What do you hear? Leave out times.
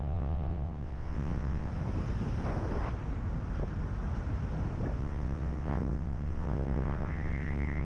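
Wind buffeting a bicycle rider's helmet-mounted camera microphone at speed, a steady low rumble mixed with road and traffic noise.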